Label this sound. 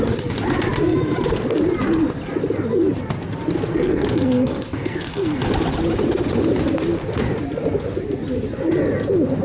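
pigeon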